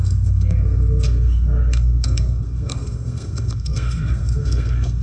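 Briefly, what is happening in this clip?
Small metal clicks and scrapes of a hooked spring-puller tool picking and prying at an old countershaft seal in a dirt bike's engine case, working it loose, over a steady low hum.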